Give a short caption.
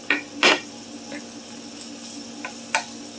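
Wooden spatula stirring and turning fried rice with vegetables in a square nonstick skillet, giving scattered sharp knocks and taps as it strikes the pan.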